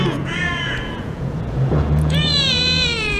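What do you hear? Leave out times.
Stray cat meowing: four short meows in quick succession.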